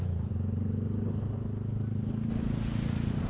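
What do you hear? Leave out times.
Motorcycle engine idling with a steady low note.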